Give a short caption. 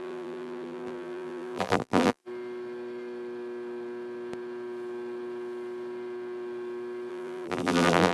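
Steady buzzing hum with a stack of even overtones, the sound track of an analog FPV video link.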